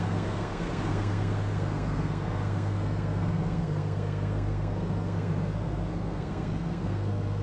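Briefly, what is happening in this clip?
An engine running steadily with a low hum, over a wash of outdoor background noise.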